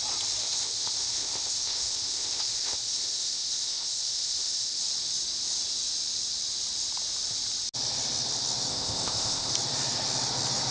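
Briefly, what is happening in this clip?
Steady high-pitched insect drone.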